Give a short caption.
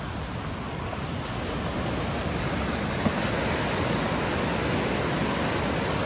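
Ocean surf: small waves breaking and washing up the sand, a steady rushing that swells and eases as each wave comes in.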